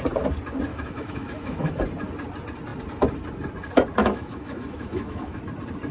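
Boat engine running steadily at low trolling speed, with a few sharp knocks and thumps, the loudest about three and a half seconds in.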